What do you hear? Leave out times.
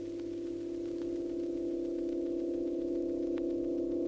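Soundtrack drone: a low sustained tone with a fainter higher tone above it, swelling slowly louder.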